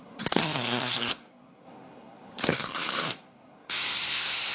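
Two short bursts of MIG welding crackle, tack-welding a steel motor-mount plate to the frame. About four seconds in, an angle grinder starts grinding steel with a steady hum under the noise.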